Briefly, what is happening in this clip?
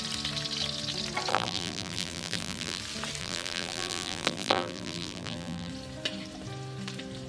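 Sliced garlic, shallots, chili and tomato sizzling in hot oil in a metal wok, with a metal spatula now and then scraping and knocking against the wok as they are stirred. This is the aromatics being sautéed until fragrant, before the water spinach goes in.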